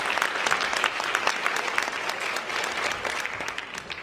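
Audience applauding, the clapping gradually thinning out and fading toward the end.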